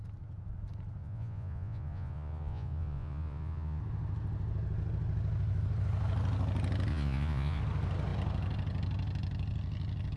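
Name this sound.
car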